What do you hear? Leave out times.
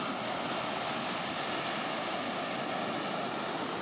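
Ocean waves and surf washing steadily, with wind buffeting the microphone.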